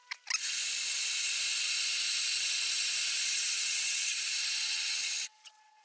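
Lathe tool cutting the steel tread of a miniature locomotive's tender wheel, re-turning it in fine cuts to remove a flat spot: a steady hiss of the cut that breaks off briefly just under half a second in and stops about five and a half seconds in.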